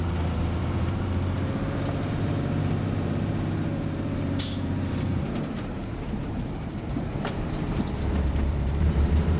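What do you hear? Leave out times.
Kenworth K108E logging truck's 615-horsepower diesel engine pulling on the road, heard from inside the cab as a heavy low drone whose pitch rises and falls as it works through the gears of its 18-speed manual gearbox.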